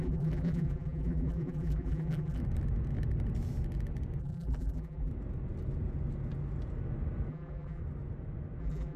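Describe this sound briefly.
A car's engine and tyres heard from inside the cabin while driving at speed, as a steady low rumble.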